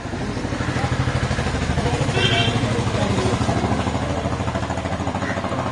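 A small engine running steadily at a low idle with a quick, even beat. It grows a little louder over the first couple of seconds. Faint voices sound underneath.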